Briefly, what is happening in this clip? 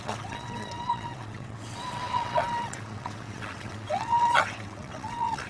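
Dog whining while swimming after a stick: four drawn-out, high, level cries.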